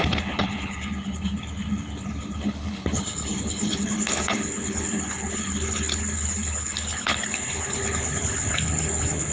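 Insects chirring in a steady high-pitched trill, with two sharp clicks, one about four and a half seconds in and one about seven seconds in.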